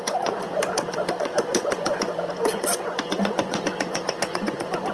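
Kitchen knife chopping rapidly on a plastic cutting board, mincing small pieces with quick, even taps, several a second.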